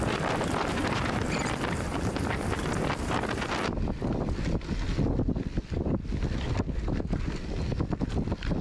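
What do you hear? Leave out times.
Wind rushing over the camera microphone on a fast mountain-bike descent, mixed with the tyres rolling over dirt and rocks and frequent rattles and knocks from the bike.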